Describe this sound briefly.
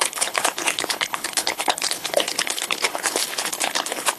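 Small blue water-filled gel pieces ('frutitas con agua') squeezed and rubbed between the fingers, giving a dense run of quick, sharp crackles and squishes.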